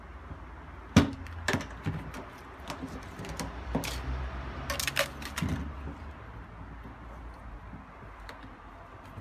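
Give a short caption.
Makita cordless drill-driver whining in short runs as it backs out screws from a washing machine's front panel, among repeated knocks and clatter of plastic panels and parts being handled.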